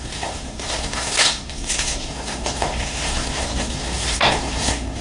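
Thin plastic nursery pot and plant being handled: irregular crinkling and crackling, with two sharper cracks, about one and a half seconds in and about four seconds in.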